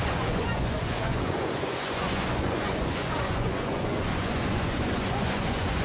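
Wind buffeting the microphone and water rushing past a moving boat, heard on board as a steady noise with a strong low rumble.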